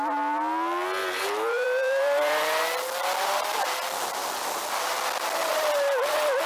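Motorcycle engine at full throttle, pitch climbing through the gears with an upshift about one and a half seconds in, then a loud wind rush at top speed, and two quick downshifts near the end as the bike brakes.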